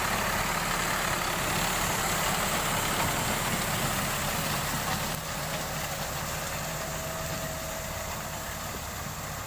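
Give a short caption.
Diesel tractor engine running steadily under load as it pulls a rotary tiller through a flooded paddy field.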